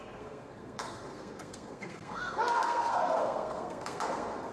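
A raised voice calls out across a large badminton hall, rising in pitch and then held for about a second near the middle, with a few sharp racket-on-shuttlecock hits from play nearby.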